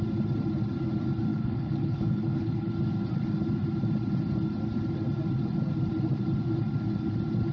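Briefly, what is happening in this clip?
Inside the cabin of a Boeing 777-200 in flight: its twin Pratt & Whitney PW4000-series turbofan engines drone steadily with rushing air, a steady whine above a deep rumble, unchanging throughout.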